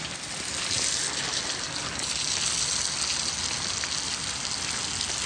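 Steady hiss of falling rain, growing a little stronger about half a second in and easing near the end, with a few faint ticks of drops.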